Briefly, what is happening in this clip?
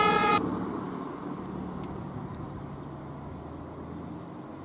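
A Scania fire engine drives past close by.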